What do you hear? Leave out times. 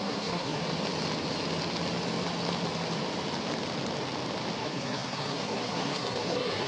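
Steady wash of heavy rain and traffic moving through deep floodwater.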